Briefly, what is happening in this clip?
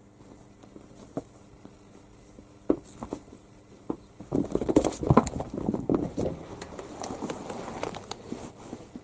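A cat and a kitten play-fighting: scattered soft taps and scuffs of paws and claws.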